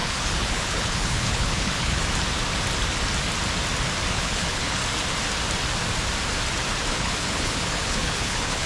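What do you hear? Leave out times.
Steady rain falling in a thunderstorm.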